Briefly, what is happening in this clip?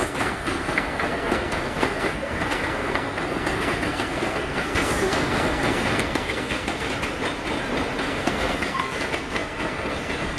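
Freight train of covered hopper wagons rolling past close by, steel wheels clattering over the rail joints in a continuous clickety-clack, with a faint wheel squeal at times.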